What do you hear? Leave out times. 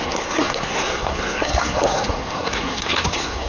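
Shallow mountain stream running steadily over rocks.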